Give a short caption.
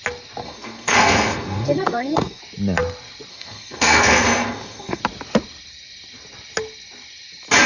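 Glass canning jars of tomatoes being lowered one by one into a stainless-steel water-bath canner of hot water.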